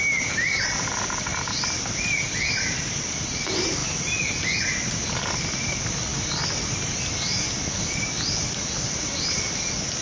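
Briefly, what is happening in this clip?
Forest insects humming steadily.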